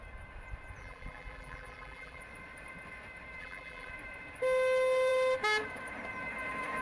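Battery-electric 0-4-0 miniature locomotive running along the track with a steady electric whine. Its horn gives one long toot about four and a half seconds in, then a short second toot. The running noise grows louder as the locomotive comes closer near the end.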